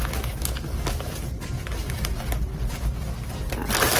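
Hands handling a satin drawstring bag, with faint rustles and small clicks, then a louder rustling starts about three and a half seconds in as the bag is opened.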